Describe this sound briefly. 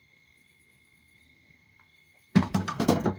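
Hard parts being handled during a 4L60E transmission teardown.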